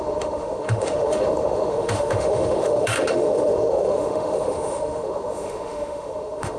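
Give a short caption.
Hands handling a boxed camera's packaging on a wooden table: scattered light scrapes, taps and crinkles.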